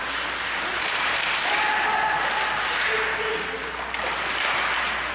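Crowd clapping and cheering in an ice hockey rink, with a few voices shouting over the noise.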